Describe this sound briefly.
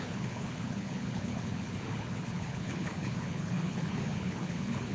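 Rain on a city street with traffic: a steady hiss of rain and tyres on the wet road, under the low hum of passing car and motorbike engines.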